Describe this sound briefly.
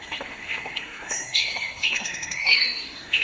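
Wild birds singing, a mix of short chirps and rising whistled notes.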